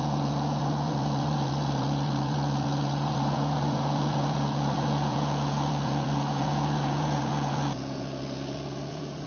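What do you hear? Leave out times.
Mahindra tractor's diesel engine working steadily under load while puddling a flooded paddy field on cage wheels.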